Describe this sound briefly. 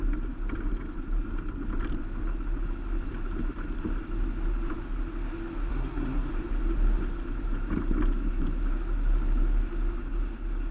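Subaru Baja driving on a gravel road, heard from a camera on its roof rack.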